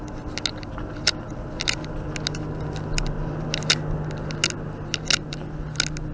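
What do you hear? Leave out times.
Irregular clicks, crackles and scrapes of clothing rubbing against a chest-worn spy pen camera's microphone as the wearer walks, over a steady low hum.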